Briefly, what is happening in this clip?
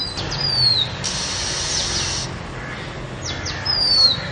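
Oriental magpie-robin singing.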